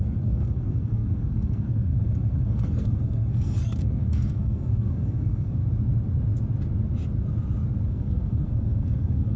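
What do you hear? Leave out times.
Airbus A350-900 cabin noise on descent: a steady low rumble of its Rolls-Royce Trent XWB engines and airflow.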